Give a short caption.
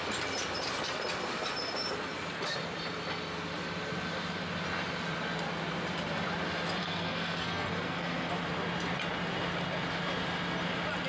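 Diesel engine of a tracked excavator running steadily.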